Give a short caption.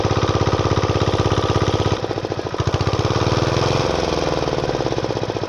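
Small single-cylinder diesel engine running a water pump, with a fast, even knocking beat.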